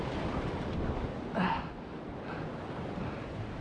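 Surf washing against the boulders of a rock jetty, a steady rushing with wind on the microphone; a brief louder sound breaks in about one and a half seconds in.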